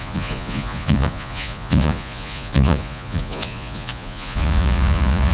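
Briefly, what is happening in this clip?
Irregular thuds of a gymnast landing and rebounding on an inflatable air track while tumbling.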